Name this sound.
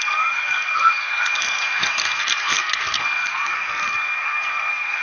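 car parts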